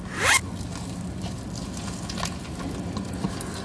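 A bite into a crispy fried chicken sandwich on a toasted baguette, with a short crunch about half a second in. Faint chewing follows.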